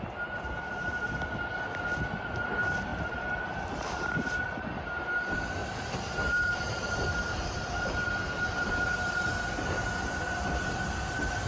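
TTC subway train rolling slowly on the yard tracks directly below: a dense low rumble with a steady high tone held above it, growing louder toward the end.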